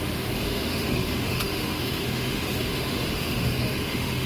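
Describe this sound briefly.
John Deere 7530 tractor's six-cylinder diesel engine running steadily under load while pulling a reversible plough, heard from inside the cab.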